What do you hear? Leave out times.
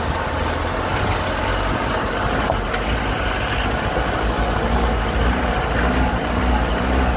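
Car engine running with a steady low rumble under an even wash of noise.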